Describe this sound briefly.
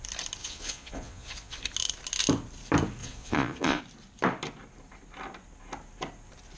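Metal clinks and knocks of hand tools and loose engine parts being handled on a bench.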